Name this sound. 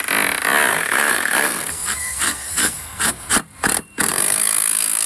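power drill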